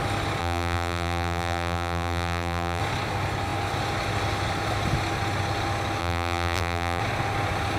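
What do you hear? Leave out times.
Diesel railway engine idling steadily: a low, even hum with a steady high tone above it.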